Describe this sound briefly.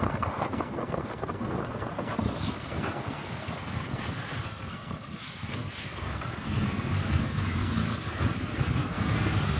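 City bus in motion heard from inside the cabin: continuous engine and road noise on wet streets.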